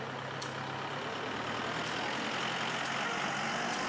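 A bus's engine running as the bus drives past close by. The engine and road noise grow steadily louder as it nears.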